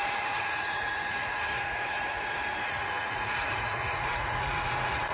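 Silk'n Infinity IPL hair-removal handset running, its cooling fan giving a steady whirring hiss with a thin steady whine, like a small vacuum. Two faint clicks come near the end.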